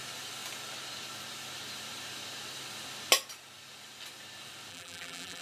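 Steady hiss of a pot of daikon simmering on the stove in soy-seasoned broth. One sharp knock about three seconds in is the loudest sound.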